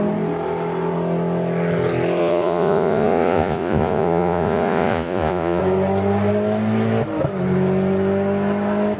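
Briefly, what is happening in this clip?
Peugeot 205 T16 Group B rally car's turbocharged four-cylinder engine revving hard under full acceleration, its pitch climbing and dropping sharply at each gearshift. The sound fades away between shifts.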